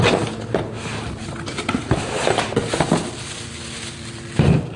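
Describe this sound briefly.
Cardboard box being opened and unpacked by hand: flaps and cardboard rustling, plastic wrapping crinkling, and irregular knocks as tool parts are set down on a table.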